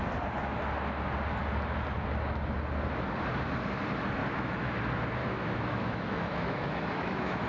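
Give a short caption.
Road traffic passing: lorries and cars, with diesel engines running and tyres on the road in a steady, loud wash of noise.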